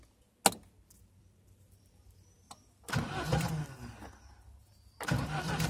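Clicks of a dashboard toggle switch being flipped, then the Lada Niva's starter motor cranks the four-cylinder engine: a first burst about three seconds in, then cranking again and the engine catching near the end.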